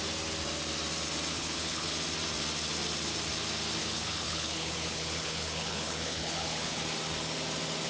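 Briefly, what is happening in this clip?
Cessna 152's four-cylinder Lycoming engine and propeller running steadily in flight, heard from inside the cabin as a constant engine note under a steady rush of noise.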